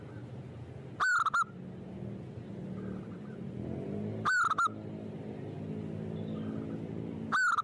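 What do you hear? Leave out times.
Zebra dove (perkutut) singing.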